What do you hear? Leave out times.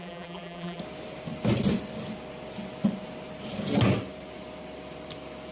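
Dresser drawers being pulled open and pushed shut while someone rummages through them.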